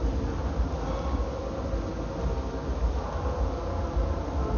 Hullerweg, Niedertiefenbach, Beselich - night ambience /w aircraft, Oktoberfest and owls
forest near village Niedertiefenbach, midnight ambience with sounds of an Oktoberfest party, the unavoidable aircraft crossing and one ore more Tawny owls calling, Strix aluco. But not completely sure here...
(Sony PCM D50, Primo EM172)
Hessen, Deutschland